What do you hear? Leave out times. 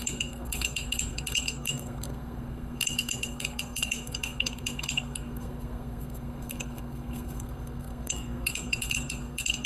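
Pointed nail rings tapping on a mug, a quick clinking run of taps with a bright ring to each one. The taps come in bursts.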